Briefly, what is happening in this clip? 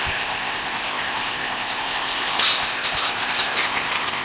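Creek water rushing steadily over rocks.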